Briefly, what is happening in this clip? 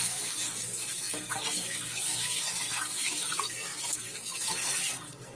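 Tap water running and splashing into a plastic basin while raw chicken breast is rinsed and rubbed by hand under the stream.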